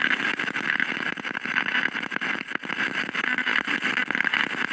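Handheld spirit box sweeping rapidly through radio frequencies, giving a steady, choppy stream of radio static from its small speaker.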